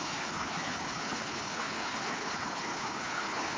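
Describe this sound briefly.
Steady road traffic on wet roads.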